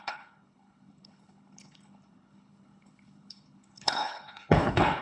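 Soy sauce poured from a glass bottle into a glass measuring cup, a faint trickle. A sharp clink comes about four seconds in, followed by louder clatter near the end.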